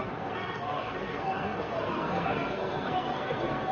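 Several men's voices shouting and calling out over one another as rugby players set up a lineout; the lineout calls come just before the throw.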